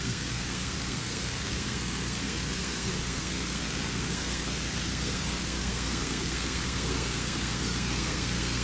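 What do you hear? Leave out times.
Steady hiss of old tape noise with a low electrical hum under it.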